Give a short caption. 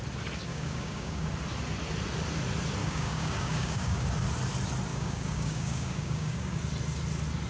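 Steady low engine hum with an even hiss over it.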